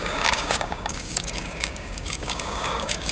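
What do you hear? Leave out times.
Car keys jangling on a key ring.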